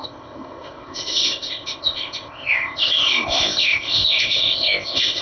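A chorus of many small birds chirping over one another in short, high calls, sparrows among them. It is sparse at first and busier from about halfway through.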